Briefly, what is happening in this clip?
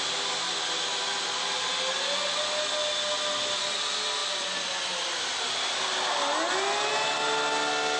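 Electric motor and propeller of a small indoor shock-flyer model plane whining steadily in flight.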